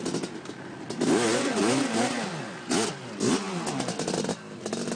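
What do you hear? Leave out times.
Dirt bike engines revving.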